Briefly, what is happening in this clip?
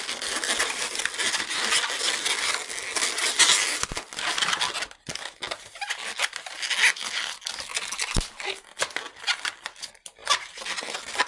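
Long latex modelling balloon (260Q) rubbing and crackling against itself and the hands as it is twisted and locked into a balloon animal. The sound comes and goes.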